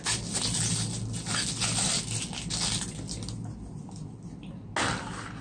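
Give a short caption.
Close-mic eating and handling noises.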